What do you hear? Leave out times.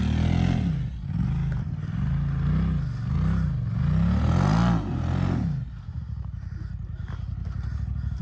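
Off-road vehicle engine revved up and down over and over.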